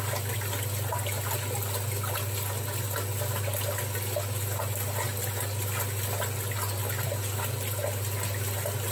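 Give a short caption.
1961 Hoover Keymatic 3224 front-loading washing machine churning a load of clothes in water: a steady motor hum with continual sloshing and splashing in the drum.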